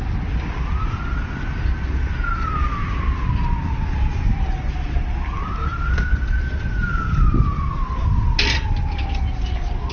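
An emergency vehicle's siren wailing, rising and falling slowly about every four and a half seconds, over a steady low rumble of street noise. A sharp click comes about eight and a half seconds in.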